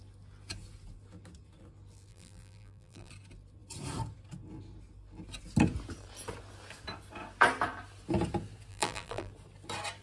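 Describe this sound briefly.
Irregular scraping, rubbing and knocking of hand work under a kitchen sink: a screwdriver turning newly fitted isolation valves open.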